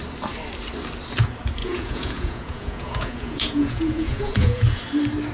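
Trading cards and foil card packs handled on a table: a few sharp clicks and taps over quiet handling, the loudest just under four and a half seconds in.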